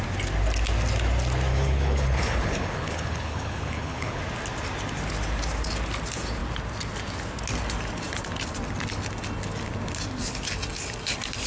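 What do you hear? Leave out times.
A cat licking purée from a squeeze-tube treat: a steady run of small, wet tongue clicks and smacks.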